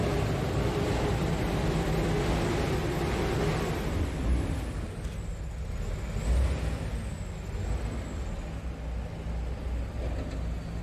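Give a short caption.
Scania R410's 13-litre inline-six diesel idling steadily.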